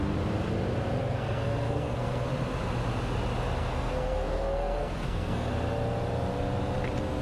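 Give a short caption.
Kawasaki ZX-25R's 250 cc inline-four on its standard exhaust.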